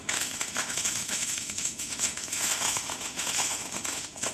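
A foil-lined paper blind-bag packet being torn open and crinkled in the hands, a dense continuous crackling that starts a moment in and lasts about four seconds.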